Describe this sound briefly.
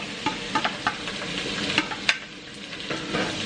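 Chopped onion, garlic, ginger and bell peppers sizzling in hot olive oil in a pot while a wooden spoon stirs them.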